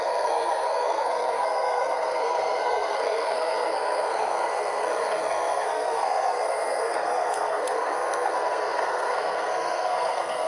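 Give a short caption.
MTH RailKing O-gauge PCC streetcar model running on three-rail track.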